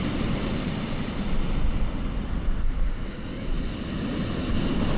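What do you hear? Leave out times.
Steady rushing wind noise.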